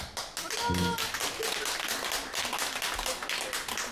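Applause from a small audience: many separate hand claps, thinning out near the end.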